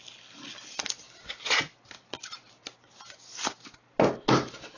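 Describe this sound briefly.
Hands handling trading cards in clear plastic sleeves and holders.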